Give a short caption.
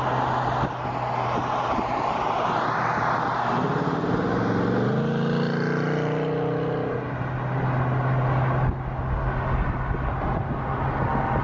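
Wind and road noise rush through an open car window at cruising speed, over the steady drone of muscle-car engines running alongside.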